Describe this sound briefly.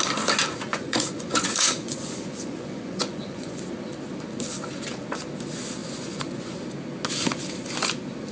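Stack of index cards on a binder ring being flipped and handled.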